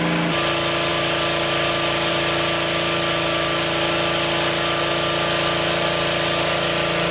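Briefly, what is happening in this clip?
Petrol-engine inflator fan running steadily, blowing cold air into a hot air balloon envelope during cold inflation.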